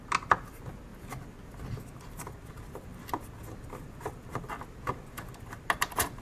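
Small sharp clicks and taps of a screwdriver working the mounting screws of a tape deck's drive mechanism, with a sharp pair about half a second in and a quick run of clicks near the end.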